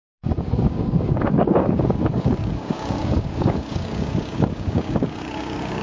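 Go-kart engines running as karts lap the track, with wind buffeting the microphone. The sound begins about half a second in.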